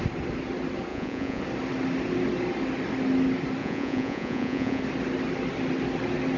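Steady mechanical hum and rumble on a railway station platform, with a faint low tone that fades in and out.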